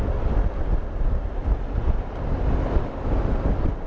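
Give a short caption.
Steady wind buffeting the microphone of a moving motorcycle, over the running engine of a Triumph Tiger Explorer 1200, an inline three-cylinder.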